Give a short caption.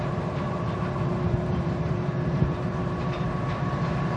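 Diesel switcher locomotive running as it approaches pulling covered hoppers, growing steadily louder.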